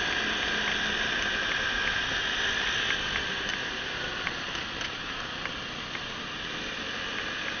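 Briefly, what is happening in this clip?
Scooter engines running at steady road speed on a group ride, heard from the rider's own Honda scooter.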